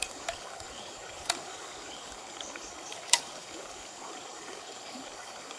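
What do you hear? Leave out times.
Shallow stream running steadily over stones.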